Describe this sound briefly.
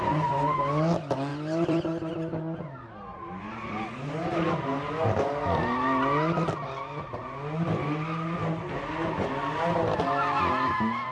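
A car engine revving hard, rising and falling over and over, while its tires squeal and skid as the car spins donuts.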